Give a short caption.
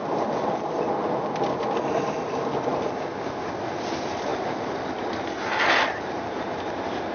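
Steady running noise inside a Eurostar Italia high-speed train cabin at speed, a continuous rumble and rush.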